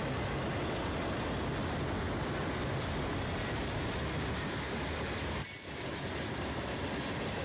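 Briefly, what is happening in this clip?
Freight train of autorack and tank cars rolling past close by: a loud, steady rumble and rattle of steel wheels on rail, with some wheel squeal.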